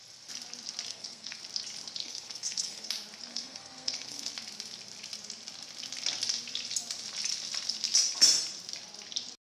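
Gram-flour-battered pumpkin flowers frying in hot mustard oil in a pan: a steady sizzle full of small crackles, with one sharper pop about eight seconds in. The sound cuts off suddenly near the end.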